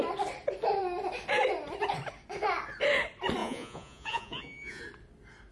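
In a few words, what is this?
laughter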